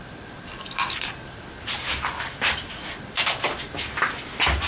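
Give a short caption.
Gas blowtorch burning steadily with a faint hiss and a thin whistle.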